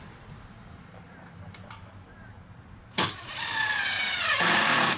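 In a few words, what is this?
power drill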